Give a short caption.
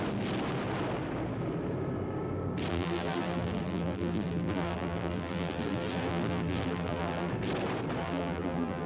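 Aerial bombing.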